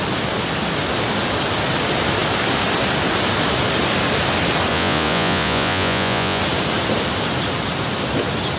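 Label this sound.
ambient noise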